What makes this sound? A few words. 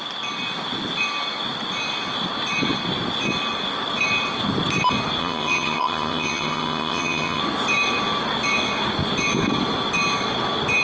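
crossing bell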